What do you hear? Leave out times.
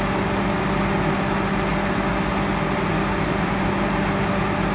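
A small electric desk fan running with a steady whir over a constant low hum.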